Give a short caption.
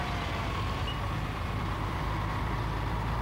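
Steady low rumble of city traffic with a background hiss.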